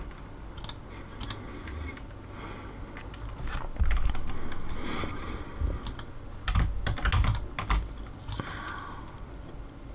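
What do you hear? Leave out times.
Computer keyboard keys and mouse buttons clicking and tapping irregularly.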